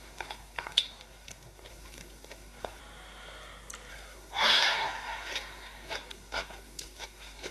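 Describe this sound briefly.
Close-miked mouth sounds of someone chewing sushi: small wet smacks and clicks of chewing throughout.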